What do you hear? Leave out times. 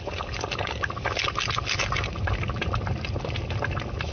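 Chicken gravy bubbling in a pot.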